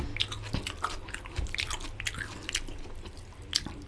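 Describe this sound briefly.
Close-miked eating by hand: fingers mixing rice and mutton curry on a steel plate, and chewing with many small wet clicks and smacks.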